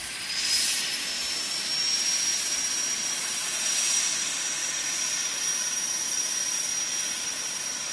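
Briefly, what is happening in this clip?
Twin-engine turboprop plane's turbine engine spooling up.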